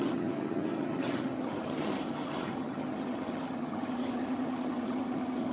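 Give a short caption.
Inside a moving bus: the engine's steady drone with clicks and rattles from the body and windows.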